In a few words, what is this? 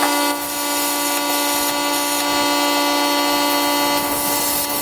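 plasma cutter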